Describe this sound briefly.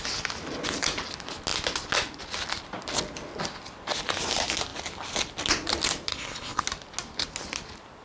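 Thin plastic bag crinkling and crackling in irregular bursts as gloved hands twist it tight around a fermented pork roll and wind a thin band round it to bind it.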